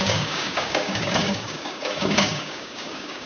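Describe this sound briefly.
Modified Predator 212 single-cylinder go-kart engine being pull-started cold.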